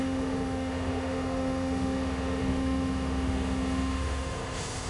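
CAT 335 excavator's engine running steadily, heard from inside the cab, with a steady hum and a low rumble that grows heavier for a couple of seconds in the middle, then eases.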